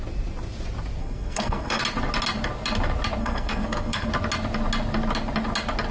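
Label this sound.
threading machine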